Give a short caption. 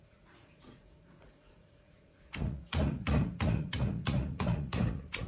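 Stone pestle pounding garlic, shallots, chillies, turmeric and lemongrass in a heavy stone mortar.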